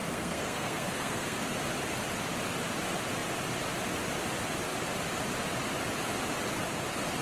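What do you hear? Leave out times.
Loud, steady rush of whitewater rapids: a continuous even roar of churning river water.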